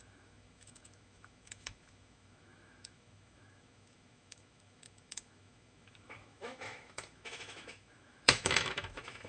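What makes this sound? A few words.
sanding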